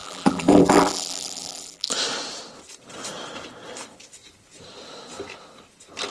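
Small removed bolts being handled and bagged: two sharp knocks about half a second to a second in, a short plastic-bag rustle about two seconds in, then faint light clicks.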